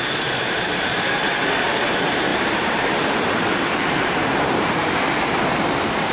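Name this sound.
monorail train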